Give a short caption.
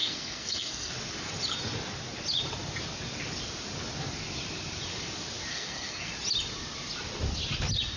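Small garden songbirds chirping, with short, high calls in quick, irregular runs and a few lower, sliding calls now and then.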